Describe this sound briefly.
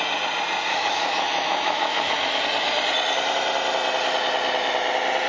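1/14-scale RC wheel loader's sound module playing a simulated diesel engine, revving up and down as the loader drives and works its bucket.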